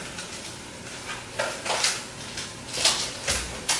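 Paper and sticker sheets being handled: a few short rustles and light taps, with a dull thump about three and a half seconds in.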